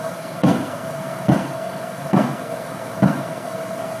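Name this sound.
glass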